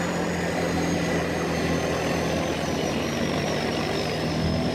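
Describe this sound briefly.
ATV engine running steadily under way on a rough dirt track.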